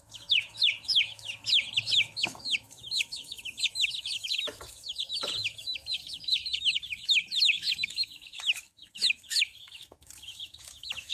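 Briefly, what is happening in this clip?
A group of young chicks peeping.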